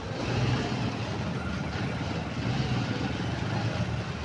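Motorcycle engine running at low speed in slow, crowded traffic among other motorbikes, its low hum rising and falling. A brief high-pitched chirp sounds right at the start.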